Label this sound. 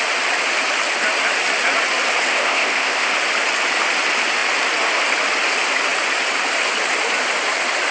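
stream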